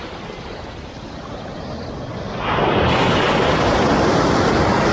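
Small surf breaking and washing up onto a sandy beach, a steady rush of water that swells suddenly into a loud wash about two and a half seconds in.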